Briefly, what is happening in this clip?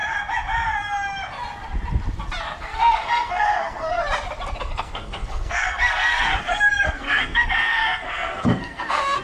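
Many gamecocks crowing, their crows overlapping and following one after another without a break.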